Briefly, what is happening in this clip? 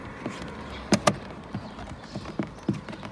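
Irregular metallic clicks, taps and scrapes of a nut driver turning a bolt in a car's dashboard frame.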